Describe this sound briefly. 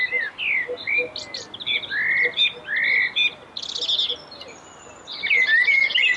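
Male common blackbird singing.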